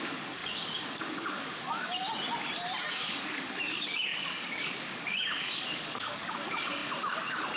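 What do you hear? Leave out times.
A chorus of many birds chirping and calling together in quick, overlapping short notes.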